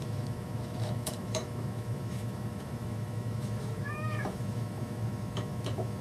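A house cat meows once, a short call that rises and falls, about four seconds in. Two sharp clicks of parts being handled come about a second in, with a few fainter clicks later, over a steady low hum.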